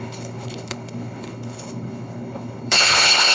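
A handheld craft heat gun switches on suddenly about two and a half seconds in and runs with a steady blowing hiss and a high steady whine, heating embossing powder sprinkled over wet paint.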